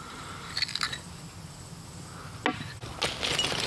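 Hand digging tools working into soil: a few faint clicks, then two sharp knocks about two and a half and three seconds in, followed by scraping and crumbling of dirt.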